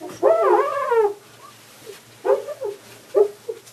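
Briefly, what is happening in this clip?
Siberian husky whining: several short, high, wavering whines.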